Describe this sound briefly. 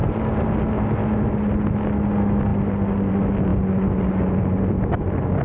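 Motorcycle engine running at a steady cruise.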